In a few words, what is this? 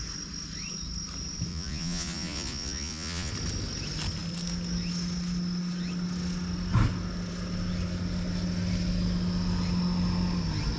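vehicle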